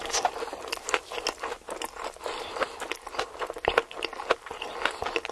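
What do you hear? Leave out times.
A person eating snakehead fish and fresh vegetables by hand, with close, irregular chewing, biting and crunching.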